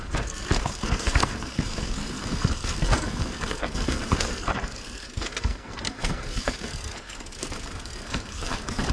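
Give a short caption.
Mountain bike ridden fast down a dry, rocky, rooty dirt trail: tyres rolling and crunching over dust and stones, with the bike rattling and knocking sharply over rocks and roots.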